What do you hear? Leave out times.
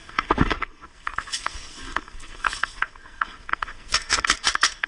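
Fast footsteps crunching through dry fallen leaves.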